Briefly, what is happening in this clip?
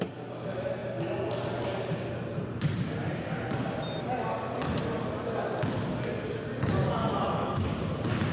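Basketball game sounds in a gym: the ball bouncing on the hardwood court, many short, high sneaker squeaks and players' voices, with the echo of a large hall.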